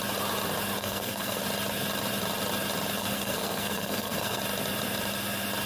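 Domestic ginger cat purring faintly and steadily, contented.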